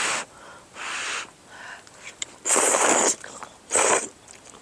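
Slurping hot noodle soup from a bowl: four short noisy slurps, the loudest about three seconds in.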